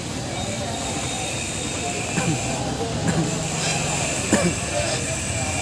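Outdoor market ambience: a steady background rumble with distant voices, and a few short sounds about halfway through.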